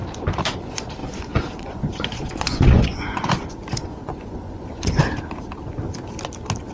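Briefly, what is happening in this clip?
Irregular small clicks, taps and rustles of hands handling the exposed internals and chassis of an opened Lenovo ThinkPad X240 laptop, with a few louder knocks scattered through.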